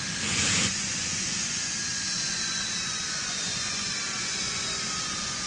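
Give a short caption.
Jet dragster's turbine engine running on the spot.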